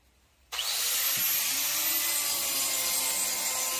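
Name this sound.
angle grinder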